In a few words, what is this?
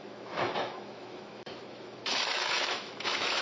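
plastic bag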